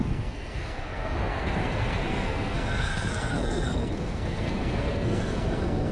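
Wind buffeting the microphone over small waves breaking and washing on shoreline rocks, a steady rushing noise.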